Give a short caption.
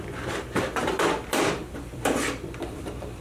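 Wooden beehive frame handled and knocked on a wooden workbench.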